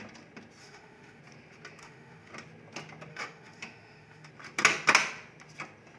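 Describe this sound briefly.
Sharp clicks and knocks of metal and plastic parts of an HP M1005 laser printer being handled as the laser unit's cover is pressed into its locking tabs.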